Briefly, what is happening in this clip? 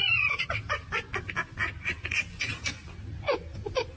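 A small animal's calls.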